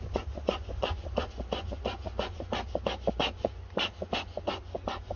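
Bee smoker's bellows pumped quickly, a fast run of short puffs of air, about five a second, over a steady low hum.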